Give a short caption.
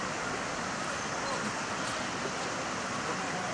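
Steady outdoor background noise with faint, indistinct people's voices.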